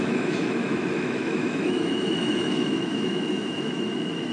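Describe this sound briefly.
R160A-1 subway train pulling into the station and slowing along the platform: a loud rumble of wheels on the rails, with a high electric whine from the propulsion that jumps between pitches several times as the train slows.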